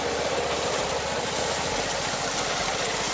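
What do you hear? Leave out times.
Small household-scale rice threshing machine running steadily as rice stalks are fed into it by hand.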